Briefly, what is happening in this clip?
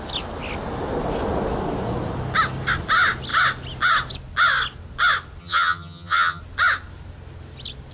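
A crow cawing in runs of three to six short caws, again and again.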